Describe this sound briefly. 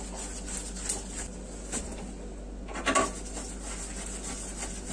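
Gloved hands working at a dishwasher's lower panels and fittings.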